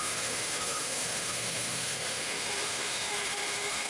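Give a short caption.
Homemade wooden bandsaw mill sawing through a log: the steady, even rush of the band blade cutting the wood.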